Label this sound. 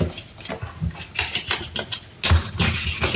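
sandpaper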